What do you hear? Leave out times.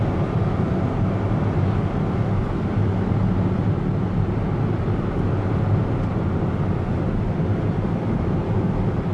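A 2005 Corvette C6's 6.0-litre LS2 V8 pulling hard at speed, heard from inside the cabin.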